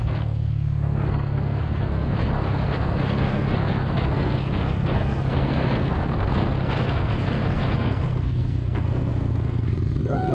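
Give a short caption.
Mahindra Mojo 300's single-cylinder engine running steadily at cruising speed under heavy wind rush over the rider's camera microphone.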